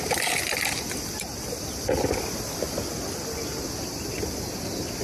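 Handling of an inflatable life jacket's strap and plastic buckle: a cluster of rustles and clicks, a sharp click about one and a half seconds in, and a knock a little after two seconds. A steady high hiss runs underneath.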